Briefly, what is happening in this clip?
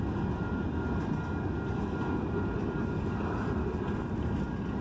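Freight train cars rolling past, a steady rumble of steel wheels on rail.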